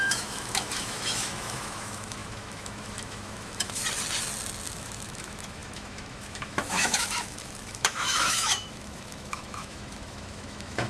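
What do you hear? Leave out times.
Egg omelette with pepperoni sizzling on a flat steel griddle.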